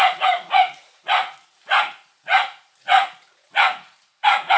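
Hunting dog barking repeatedly at a captured monitor lizard, about two sharp barks a second, a few of them in quick pairs.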